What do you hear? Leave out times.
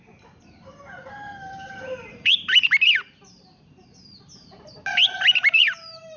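Red-whiskered bulbul singing.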